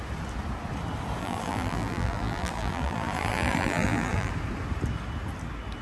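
Street traffic: a steady low rumble of passing vehicles, with one passing close, swelling and fading about three and a half seconds in.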